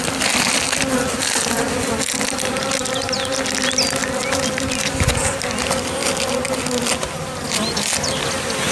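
Honeybees humming steadily in an open hive, with a few short rustles from handling, the loudest near the end.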